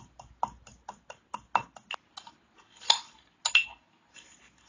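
Steel pestle pounding dry-roasted cumin seeds in a stainless steel mortar: quick metallic clinks, about six a second for the first two seconds. Then come a few louder, ringing strikes.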